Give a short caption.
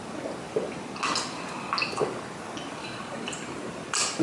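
Drinking cups and a bottle being handled: scattered light clicks and taps.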